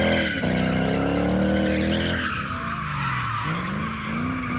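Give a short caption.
Drift car engine revving hard up and down as the car slides sideways, with tyres squealing under wheelspin.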